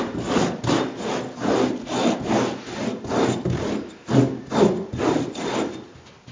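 Rapid repeated scraping strokes of a small carpet hand tool worked against the carpet edge along the baseboard, about two to three strokes a second, dying away about five and a half seconds in.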